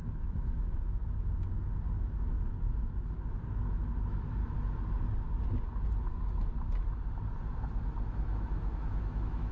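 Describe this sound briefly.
City street traffic heard from a moving car: a steady low rumble of engines and road noise.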